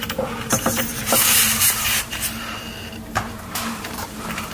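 Rustling and scraping handling noises in several short bursts, the loudest about one and a half seconds in, with a few clicks, over a faint steady hum.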